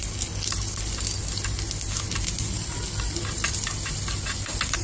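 A small metal spatula scrapes and taps in a miniature brass kadai while an ingredient is stirred into hot oil, over a faint sizzle. About four and a half seconds in come three sharp taps close together, and the brass rings briefly after them.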